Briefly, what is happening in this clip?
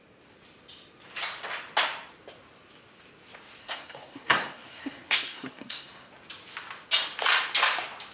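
Irregular footsteps, scuffs and knocks, with a door being opened and gone through.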